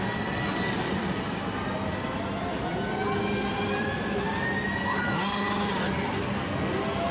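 Chainsaws running and being revved, a steady engine drone with slowly rising and falling pitch. A short, louder burst of noise comes about five and a half seconds in.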